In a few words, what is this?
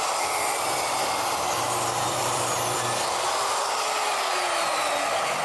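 chop saw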